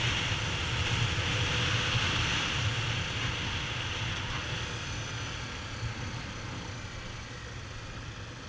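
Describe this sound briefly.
Honda XR250 Tornado's single-cylinder engine running as the motorcycle slows down, with wind rushing on the microphone that fades away as speed drops.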